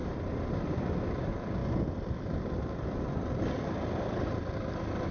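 KTM 640 LC4 single-cylinder four-stroke dirt bike engine running steadily while the bike is under way, mixed with wind rushing over the camera microphone.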